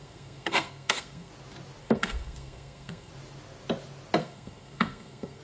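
Metal spoon knocking and clinking against the plastic bowl of a food processor while stirring honey into thick peanut butter: about seven sharp, irregularly spaced knocks over a faint low hum.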